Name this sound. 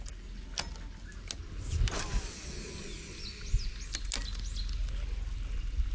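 wind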